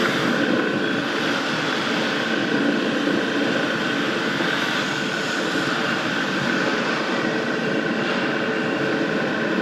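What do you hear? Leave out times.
Motor scooter engines running at low speed, the rider's own and those of many other scooters around it, on a ferry's enclosed car deck.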